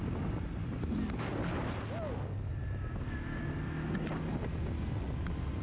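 ATV engine running at speed, with wind buffeting the microphone. Sharp clicks and knocks come in near the end.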